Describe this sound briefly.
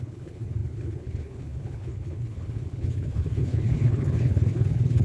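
Boat engine running with a steady low throb.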